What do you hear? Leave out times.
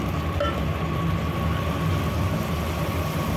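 Thick mutton and tomato gravy sizzling in an aluminium pot as a wooden spatula stirs it.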